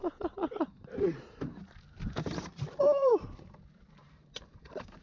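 Quick bursts of laughter, a rustle, then one drawn-out vocal cry that falls in pitch, followed by a few light knocks and clicks as long freediving fins are handled.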